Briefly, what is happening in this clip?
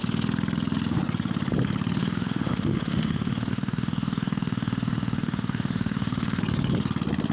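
Motorcycle engine running steadily while riding along, heard from the rider's seat.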